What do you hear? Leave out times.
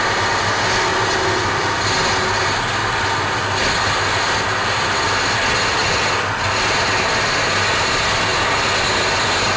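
JET wood lathe running with a spindle gouge cutting a small wooden handle, a loud steady whir and hiss of motor and cutting.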